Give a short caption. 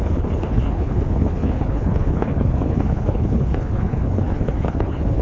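Titan III rocket launch sound: a steady, loud noise strongest in the low end, with scattered sharp crackles, as the rocket climbs.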